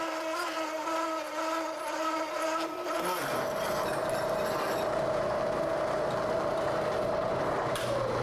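1970s Bridgeport milling machine turning a bimetal hole saw through 3/8-inch steel plate, a steady machine hum with cutting noise. A little after seven and a half seconds in, the tone falls steadily as the spindle winds down.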